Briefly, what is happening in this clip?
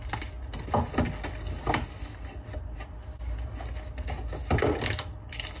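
Groceries being put away into a refrigerator: scattered knocks and clinks as glass jars, cartons and packets are picked up and set down on the shelves and counter, some sharp and loud, at an irregular pace.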